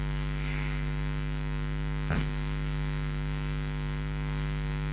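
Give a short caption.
Steady electrical mains hum.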